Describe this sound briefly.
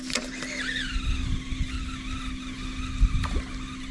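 Baitcasting reel being cast.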